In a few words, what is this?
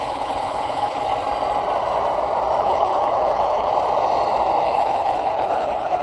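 model train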